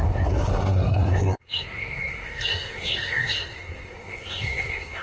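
A low rumbling noise like wind on the microphone, with faint chirps over it, stops abruptly about one and a half seconds in. After that, birds chirp in a series of short calls over quieter outdoor background.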